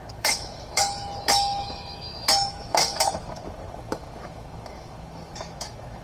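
Sword blades clashing in a quick exchange of sparring: about six sharp clashes in the first three and a half seconds, several leaving a ringing tone, then a few faint clicks.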